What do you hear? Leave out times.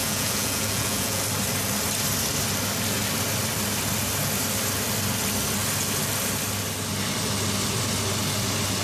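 Sliced mushrooms sizzling in oil in a frying pan, with a few sharp clicks.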